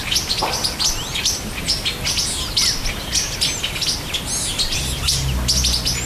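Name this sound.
birds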